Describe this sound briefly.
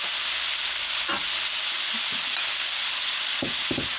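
Chicken breast pan-frying in hot oil: a steady sizzle.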